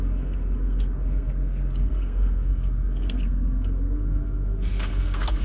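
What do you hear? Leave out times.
Steady low rumble inside a parked car's cabin.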